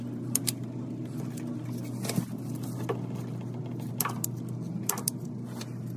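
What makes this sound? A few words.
wiring harness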